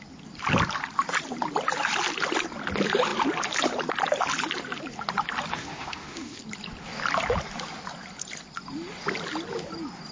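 Kayak paddle strokes: the blades dipping into and pulling through calm lake water, with splashes and drips falling off them, in two runs of strokes with a lull around the middle.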